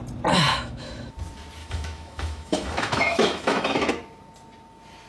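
A short, loud pained groan falling in pitch, from a man holding his sore throat. Then a refrigerator's French door is pulled open, with a few knocks and rustles as things inside are moved.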